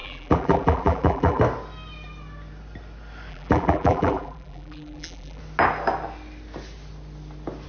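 A silicone spatula knocked against glass mixing bowls to shake off beaten egg whites. A quick run of about seven knocks comes half a second in, four more follow a little past the middle, then one single knock with a faint glassy ring.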